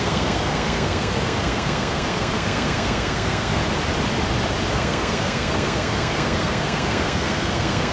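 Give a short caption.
Steady, unbroken rush of a waterfall.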